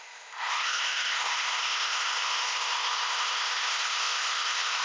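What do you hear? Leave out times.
Cordless screwdriver's motor running with a long drill bit spinning in the chuck: a steady whirring whine.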